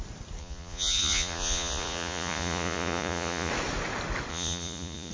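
Spinning reel cranked in two short bursts, a high whir from a reel whose line-roller bearing the angler says is broken, then surf washing with wind on the microphone.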